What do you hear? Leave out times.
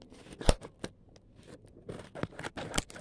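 Scissors snipping and sliding through packing tape on a cardboard box, with tape tearing and the cardboard rustling as it is handled. Several sharp snaps are scattered through.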